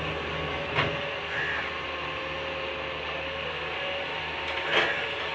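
Crane engine running steadily while it works soil, with a sharp metallic knock just under a second in, a short squeal just after it, and another knock near the end.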